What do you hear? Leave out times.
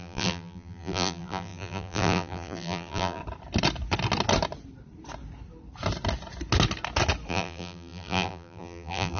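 Plastic DVD cases handled close to the microphone: irregular sharp clicks and snaps with bits of rustling as cases are opened, closed and turned over and discs are taken off their hubs.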